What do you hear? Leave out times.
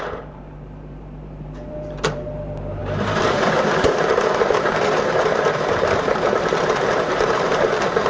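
Lottery ball-drawing machine mixing its numbered balls.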